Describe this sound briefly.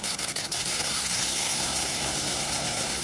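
Nine-cylinder Le Rhône rotary aircraft engine running steadily at idle.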